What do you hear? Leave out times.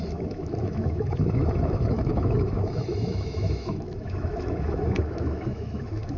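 Underwater sound of scuba divers breathing through regulators.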